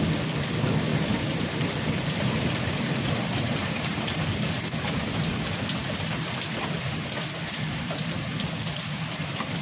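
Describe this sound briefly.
Steady rain falling.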